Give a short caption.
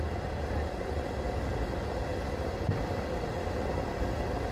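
Swiss Vulkan ground fountain firework burning with a steady hissing rush that slowly grows louder as the spark jet rises higher.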